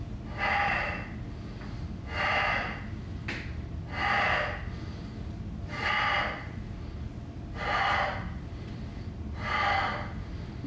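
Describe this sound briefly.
A man breathing hard through his mouth under exertion during a weighted dead bug core exercise.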